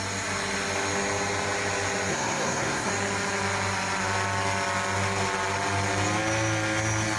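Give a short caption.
Large agricultural spraying multicopter drone in flight, its propellers and motors droning as a stack of tones that shift up and down in pitch as it manoeuvres, on a test flight after its failed ESC was repaired.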